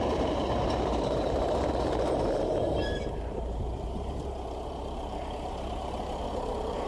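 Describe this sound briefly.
Steady, rumbling roar of a burning wildfire area, fire and wind noise mixed with vehicle engine noise.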